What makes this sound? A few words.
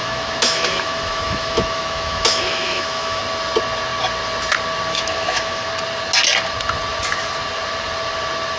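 metalworking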